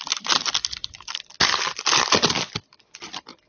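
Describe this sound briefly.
A foil trading card pack being torn open and its wrapper crinkled, in irregular crackling bursts with taps of cardboard packaging.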